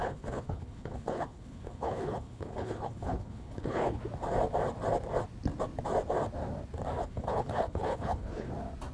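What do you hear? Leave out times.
A small paintbrush faintly brushing and dabbing paint onto a mural's surface, in quick, irregular short strokes.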